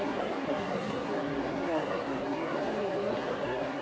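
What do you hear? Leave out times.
New York City subway train running past a station platform without stopping: a loud, steady rumble of wheels on rail.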